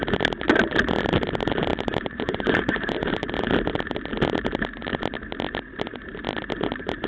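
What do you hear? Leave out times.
Mountain bike ridden over a bumpy grass track: a continuous rumble with dense, irregular rattling and knocking, picked up by a camera mounted on the bike.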